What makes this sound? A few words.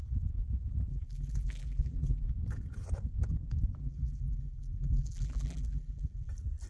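hand tools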